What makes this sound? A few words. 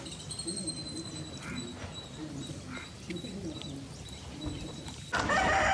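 rooster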